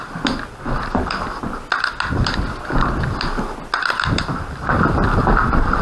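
Irregular sharp clicks and knocks, some in quick clusters of two or three, over low rustling handling noise.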